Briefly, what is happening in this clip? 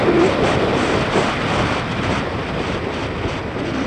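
BMW G650GS single-cylinder engine running while riding, mixed with heavy wind and road rush on the microphone.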